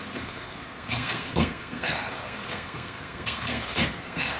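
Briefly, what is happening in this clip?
Home strength-training machine clinking and knocking through a set of repetitions.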